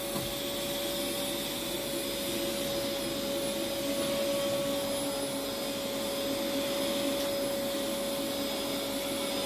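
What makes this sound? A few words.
motor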